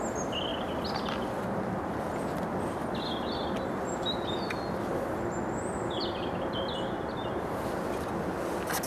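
Small birds giving short, scattered chirps over steady outdoor background noise, with a few soft clicks near the end.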